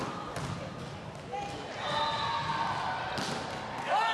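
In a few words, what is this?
volleyball game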